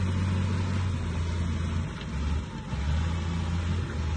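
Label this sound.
bulldozer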